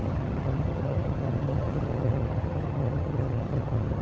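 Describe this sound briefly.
Steady low outdoor city rumble, like distant traffic, with a faint wavering hum and a few sharp clicks.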